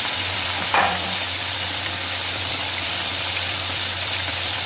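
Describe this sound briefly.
Coated chicken pieces deep-frying in hot oil in an aluminium wok: a steady sizzle.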